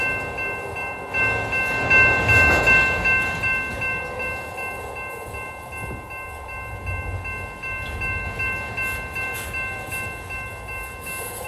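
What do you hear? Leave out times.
Freight train of autorack cars rolling past: rumbling and rhythmic clacking of the wheels, swelling and fading in waves, with a steady high-pitched ringing tone held through much of it.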